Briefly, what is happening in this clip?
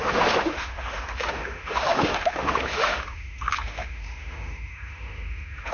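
Legs wading through shallow river water, a splash and slosh with each stride.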